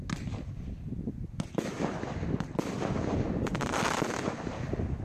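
A 37-shot firework barrage cake firing: a string of sharp bangs from shells launching and bursting, with a dense run of rapid pops about three and a half seconds in.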